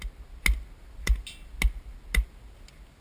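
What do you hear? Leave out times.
Pieces of oak wood clacking and knocking against each other as they are handled.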